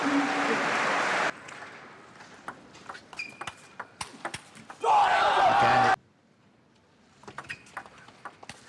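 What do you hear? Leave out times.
Table tennis rallies: a celluloid ball clicking off bats and table in quick exchanges, with crowd cheering and shouting after two of the points. Each cheer cuts off suddenly.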